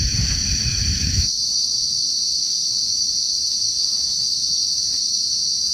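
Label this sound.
insects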